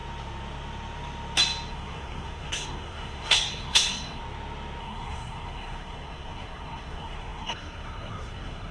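Four sharp metal clanks in the first half, with a steady whine and hum running beneath; the whine cuts off with a click near the end, and a forklift's reversing alarm starts beeping faintly.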